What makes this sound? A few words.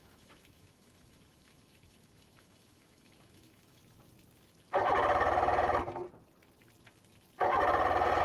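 outboard motor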